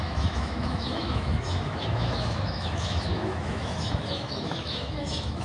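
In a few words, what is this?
bird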